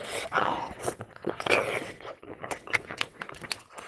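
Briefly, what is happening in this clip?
Close-miked eating: a person chewing and biting meat on the bone with rice, giving irregular wet chewing and crunching bites.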